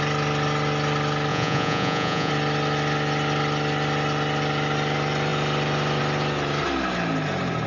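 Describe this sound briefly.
Yanmar three-cylinder 13 hp marine diesel engine on a test run.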